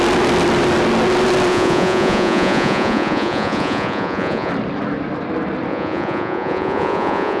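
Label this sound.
race car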